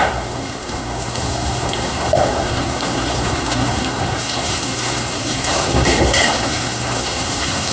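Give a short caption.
Chicken deep-frying in a saucepan of hot oil, a steady sizzle.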